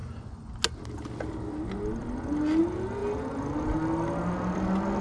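An e-bike's 500-watt electric motor whining under full throttle from a standstill with no pedaling, its pitch gliding steadily upward as the bike gathers speed, over rising tyre and wind noise. A single sharp click comes about a second in, before the whine starts.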